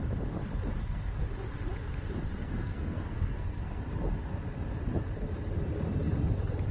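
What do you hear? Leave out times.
Suzuki GD 110S motorcycle's small single-cylinder four-stroke engine running at a steady cruise on a dirt track, mixed with steady wind and road noise.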